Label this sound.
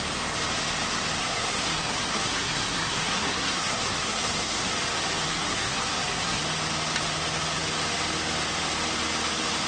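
airplane engine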